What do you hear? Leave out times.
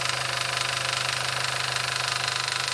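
Scroll saw running steadily as its number 5 blade cuts a ring out of a wooden blank, a steady machine hum throughout.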